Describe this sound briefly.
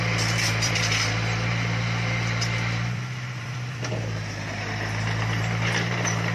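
Heavy construction machine's diesel engine running steadily under load, its note dropping and picking up again a few times, with a few short metallic clanks.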